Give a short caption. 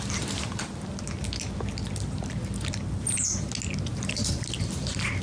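White-faced capuchin monkey biting and chewing a hard-candy lollipop: faint, scattered crunches and clicks.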